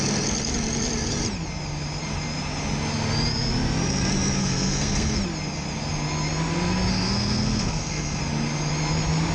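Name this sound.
quadcopter motors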